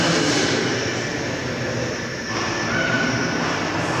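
Ballpoint pen drawing a curve on paper: a soft, steady scratching.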